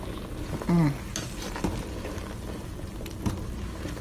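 A metal spoon stirring a pot of peanuts boiling in seasoned water: a steady bubbling hiss with a few sharp clinks of the spoon against the pot, the loudest about a second in.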